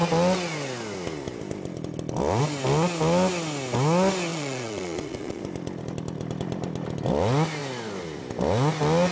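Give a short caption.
Shindaiwa 400 two-stroke chainsaw revved in short bursts several times, dropping back toward idle between them.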